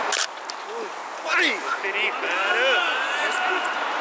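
A single sharp crack as the cricket ball meets the batter, bat on ball, followed by several players shouting.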